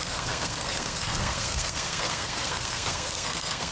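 Heavy rain pouring down in a storm: a loud, steady hiss of dense drops hitting.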